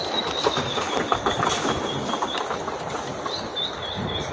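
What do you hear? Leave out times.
A bird singing faintly.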